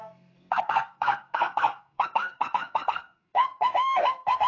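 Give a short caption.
Custom 100-watt Whelen 295SL-style police escort siren sounding loudly through its horn speaker, switched between tones from a push-button keypad.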